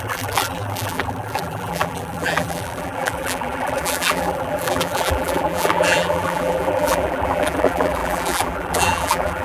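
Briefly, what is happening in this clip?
Putty knife scraping as it spreads mixed patching compound over a wooden deck stair riser, with scattered sharp clicks of the blade.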